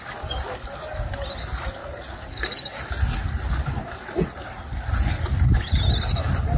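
Wind rumbling on the microphone outdoors, with uneven low thumps, the strongest about five seconds in. Short high, wavering chirps come twice, about two seconds in and near the end.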